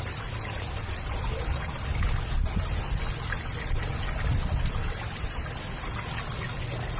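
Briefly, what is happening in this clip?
Water running steadily through a concrete drainage outflow, a continuous trickling rush.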